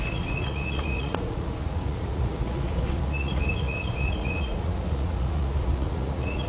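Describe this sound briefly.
A low steady rumble of outdoor background noise.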